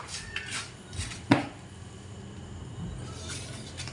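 Two sharp knocks, one at the start and a louder one about a second and a half later, then a faint steady low hum.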